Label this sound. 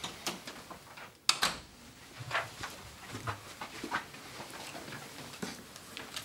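door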